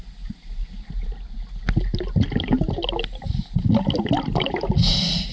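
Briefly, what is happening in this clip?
Scuba regulator breathing heard underwater: a hiss on each inhale.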